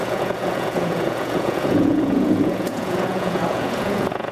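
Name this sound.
drone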